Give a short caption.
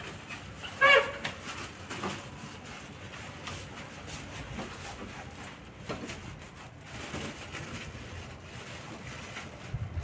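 German shepherd being scrubbed with a wet cloth during a bath: rubbing and handling noises.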